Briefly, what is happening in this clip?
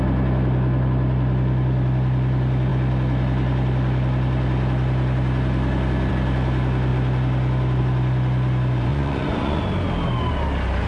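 Peterbilt semi truck's diesel engine heard close at the exhaust stack, running low and steady as the truck creeps along.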